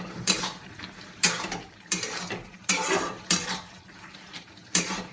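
Long metal spatula scraping and knocking against a steel kadhai as potato and spinach are stirred, about six sharp strokes. A faint sizzle sits underneath as the water the spinach released cooks off in the open pan.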